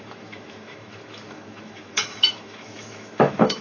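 Wooden spoon knocking against a glossy bowl: two light, ringing clicks about two seconds in, then a cluster of louder knocks near the end as the spoon is set down in the bowl.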